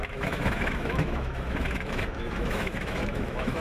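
Location sound at a crash scene: indistinct voices of people standing around, under a dense, steady crackling noise with a low rumble.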